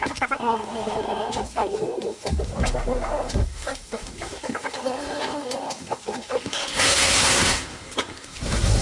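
Hens clucking and crooning in a low, wavering drone, with a short, loud burst of rustling noise about three-quarters of the way through.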